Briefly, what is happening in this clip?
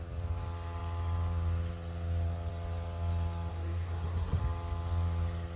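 Motorized backpack crop sprayer's small engine running steadily at a constant speed, gradually growing louder as the sprayer comes closer.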